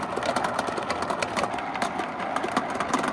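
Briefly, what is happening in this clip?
Many balls rolling and clattering through a handmade marble run, making a steady rolling rumble full of small clicks as they knock against each other and the track. They run down a plastic gutter, swirl around a large plastic funnel, and roll across a wooden board.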